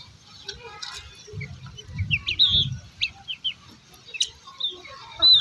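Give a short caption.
Backyard chickens clucking and calling, with many short high chirps repeating throughout and an intermittent low rumble.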